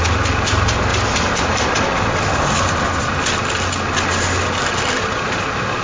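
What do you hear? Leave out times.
A brush dabbing silver leaf onto a varnished piece.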